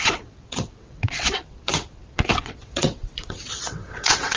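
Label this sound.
card pack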